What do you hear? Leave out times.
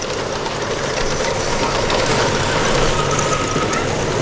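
LGB G-scale garden-railway train rolling along its track, with a continuous high-pitched squeal pulsing rapidly over the running noise.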